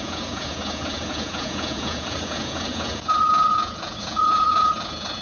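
Heavy diesel engine running steadily; about three seconds in, a vehicle's reversing alarm starts beeping, three even single-tone beeps about a second apart.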